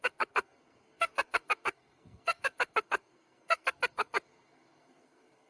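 Bird-like chirping in four bursts, each a quick run of five sharp notes, the bursts a little over a second apart.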